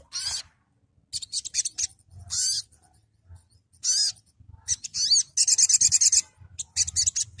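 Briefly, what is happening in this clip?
Sogon (sogok ontong) sunbird singing: rapid high-pitched trills in long bursts.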